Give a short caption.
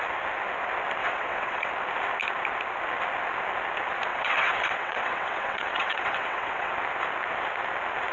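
A small screwdriver working on plastic Robi 2 robot kit parts: scattered faint ticks.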